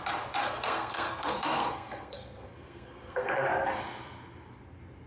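Chrome parts of a wall-mounted push-type flush valve handled and unscrewed by hand: a run of short metal scrapes and clicks about three a second, then one louder metallic clink about three and a half seconds in.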